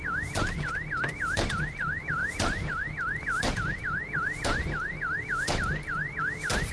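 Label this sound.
car alarm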